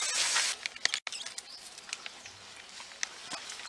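Water mist hissing steadily from a knapsack sprayer's lance nozzle onto hanging mushroom bags for just under a second, then cutting off. After that only a low background remains, with a few faint scattered clicks.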